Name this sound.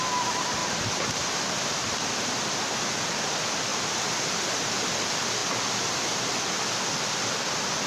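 creek water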